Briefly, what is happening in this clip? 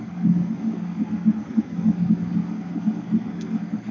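Exhaust fan running with a steady low hum that swells unevenly. Scattered light clicks come from a screwdriver and wires being handled in a laptop chassis.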